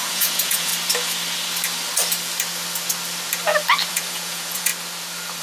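Metal latch needles of a single-bed knitting machine clicking and ticking as they are pushed back one by one by hand to knit long loops. The clicks are scattered and light, the sharpest about two seconds in, with a brief squeak among a cluster of clicks near four seconds.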